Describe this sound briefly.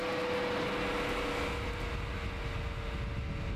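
Westinghouse J34 turbojet on a ground run.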